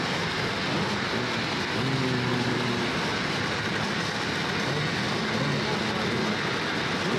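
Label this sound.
motorcycle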